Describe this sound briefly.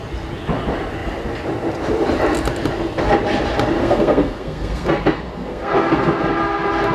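Saikyo Line electric commuter train running into a station.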